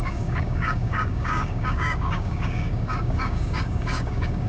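A group of domestic ducks quacking in quick, repeated short calls, about four a second, over a steady low rumble.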